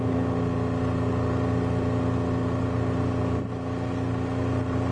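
ATV engine running at a steady low speed, a constant hum with a slight dip in level about three and a half seconds in.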